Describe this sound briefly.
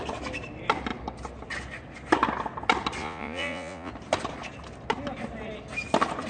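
Frontenis rally: a hollow rubber ball cracking sharply off strung rackets and the frontón's front wall, at irregular intervals. Indistinct voices between shots.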